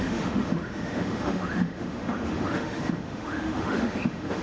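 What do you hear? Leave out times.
Freight train of covered box wagons and flat wagons rolling past, its wheels rumbling on the rails.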